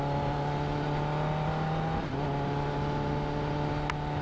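Motorcycle engine running at a steady cruise, its note rising slightly, with a brief break about two seconds in, over low wind rumble.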